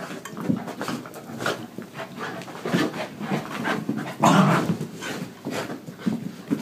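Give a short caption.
Two dogs play-fighting: a string of short, irregular dog noises and scuffles.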